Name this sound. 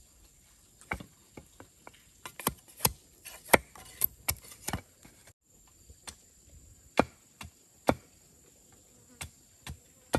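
machete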